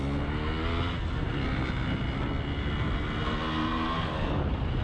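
Yamaha RX 135's two-stroke single-cylinder engine pulling the motorcycle along under way. The pitch climbs in the first second as it accelerates, then holds fairly steady with a further slight rise near the end.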